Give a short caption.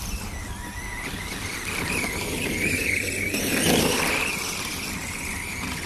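Electric motor and drivetrain of an Arrma Senton 4X4 radio-controlled short-course truck whining as it drives through snow, the pitch rising and falling with the throttle.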